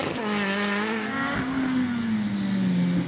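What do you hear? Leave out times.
Rally car engine driven hard, its revs climbing and dropping over and over as it shifts through the gears.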